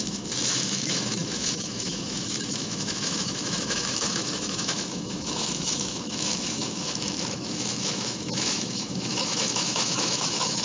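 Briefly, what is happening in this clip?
Clear plastic bag crinkling and crackling steadily as a soap mixture is squeezed and mixed inside it by hand.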